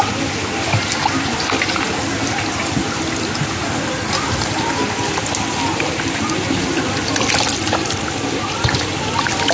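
Live shing (stinging catfish) wriggling in a packed mass in shallow water, with water sloshing and trickling off them and a few sharp little splashes, a cluster of them about seven seconds in.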